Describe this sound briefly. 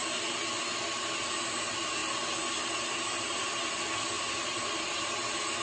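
Steady machine whir with several constant tones in it, running evenly without a break.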